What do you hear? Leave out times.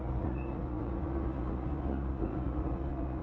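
Inside a JR 115 series 1000 subseries electric motor car running at a steady pace: a steady low rumble of wheels and bogies under a constant motor hum, with a few faint ticks.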